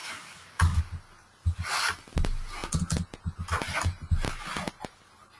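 Computer keyboard keys and mouse clicks tapping, a scattered handful of short clicks, the sharpest about two seconds in and again about four seconds in.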